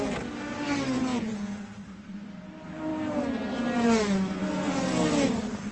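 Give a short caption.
A pack of 90s Honda Civic race cars with high-revving four-cylinder engines going by one after another at racing speed.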